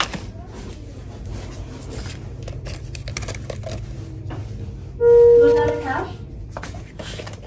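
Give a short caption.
Store ambience.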